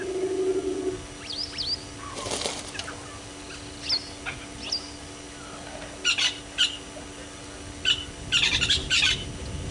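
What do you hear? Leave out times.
Wild birds calling: scattered short, high chirps and calls from several birds.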